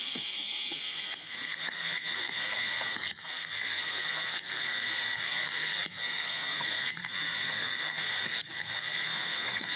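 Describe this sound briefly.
Heavy rain falling on a lake's surface, a steady hiss, with frequent sharp ticks of drops striking close to the microphone.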